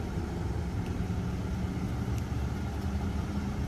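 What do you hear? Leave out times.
Tow truck engines idling and running steadily.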